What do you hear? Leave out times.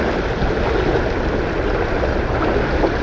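Steady wind buffeting the microphone over the rush of water along a small sailboat's hull as it sails downwind.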